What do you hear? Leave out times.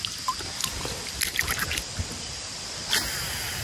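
Scattered small clicks and taps.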